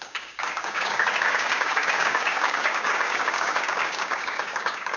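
A seated audience applauding. The clapping starts about half a second in, holds steady and dies away near the end.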